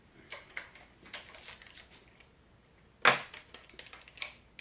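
Scattered light clicks and knocks of tools and parts being handled, with one sharp, much louder knock a little past three seconds in.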